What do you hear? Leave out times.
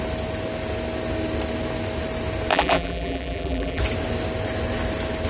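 Steady hum of a room fan, with a few sharp taps and clicks of a metal tool and fingers against a laptop's plastic base as small screw-hole covers are pressed back in.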